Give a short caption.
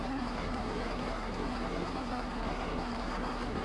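JCB 3DX backhoe loader's diesel engine idling steadily.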